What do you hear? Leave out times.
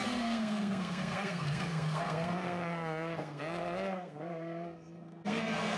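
Rally car engines revving hard as several small hatchback rally cars in turn take a bend on a tarmac stage, the revs rising and falling through gear changes.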